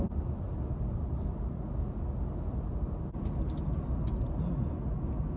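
Steady road and engine noise inside a 2021 Toyota Tacoma's cab cruising at highway speed, with a paper food wrapper crinkling briefly about three and a half seconds in.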